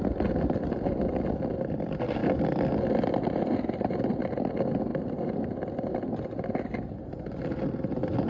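Small hard wheels of a kick scooter rolling over paving stones: a steady rumbling clatter, dipping briefly about seven seconds in.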